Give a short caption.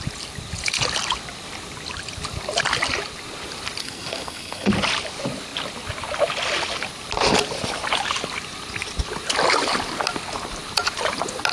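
Canoe paddling.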